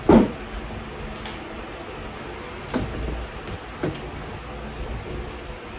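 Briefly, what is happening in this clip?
A few scattered knocks and clicks from someone rummaging for a cord and moving about a room.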